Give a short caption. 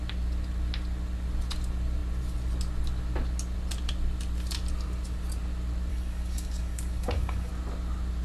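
Scattered light clicks and taps of a steel multitool's screwdriver working at the plastic handle scale of a SOG Altair FX knife, prying the scale off.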